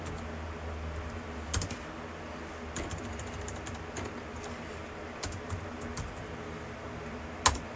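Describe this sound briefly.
Typing on a computer keyboard: scattered, irregular keystrokes with short pauses between them, over a low steady hum.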